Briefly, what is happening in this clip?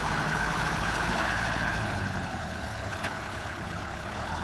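Kubota M6040SU tractor's diesel engine running steadily while plowing.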